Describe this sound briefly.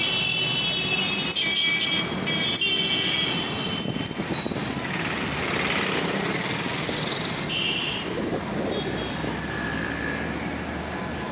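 City street traffic: engines of buses, cars and motorcycles running past.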